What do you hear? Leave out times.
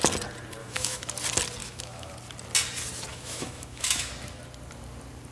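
Handling noise from a rugged ballistic-nylon tablet case being turned over in the hands: irregular fabric rustles and light plastic knocks that come in short clusters.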